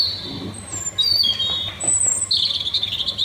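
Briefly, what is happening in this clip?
Bird chirping: several short, high whistled chirps.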